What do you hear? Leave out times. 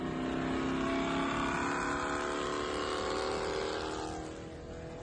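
Dodge R/T 5.7-litre HEMI V8s at full throttle in a street race, heard from inside one of the cars.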